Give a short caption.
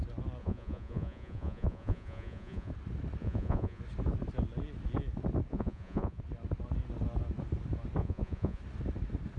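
Vehicle driving through heavy rain, a low steady rumble.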